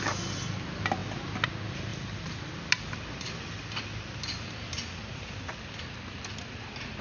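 Scattered light clicks and taps, with one sharper knock about two and a half seconds in, from the metal bowl lid and cover of a centrifuge bitumen extractor being fitted and fastened by hand, over a low steady hum.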